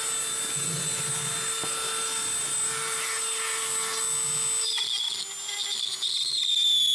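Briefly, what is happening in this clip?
Handheld rotary tool with a burr grinding into a toe crack in a training hoof to open up the cavity.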